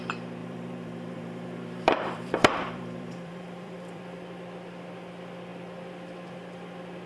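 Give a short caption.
Aluminium bait mold halves knocking against each other and the workbench as the mold is opened and handled.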